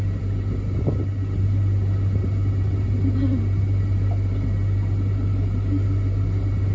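Small hired motor boat's engine running steadily: a loud, even low drone with no change in pitch.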